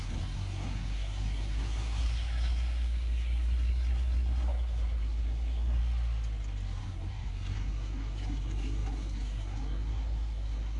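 A 4x4's engine running low and slow while crawling over rocks, swelling in level from about one and a half seconds in and easing back about six and a half seconds in. A single sharp knock sounds about four and a half seconds in.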